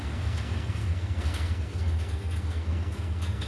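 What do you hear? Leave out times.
Iveco Urbanway city bus heard from inside its passenger cabin while driving. There is a steady low rumble from the drivetrain and the road, with scattered rattles and knocks from the cabin fittings.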